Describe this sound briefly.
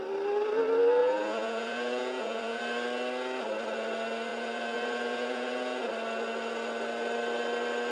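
Williams-Renault FW16 Formula One car's V10 engine heard from the on-board camera at full throttle.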